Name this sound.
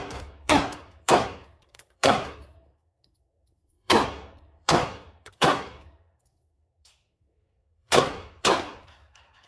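pistol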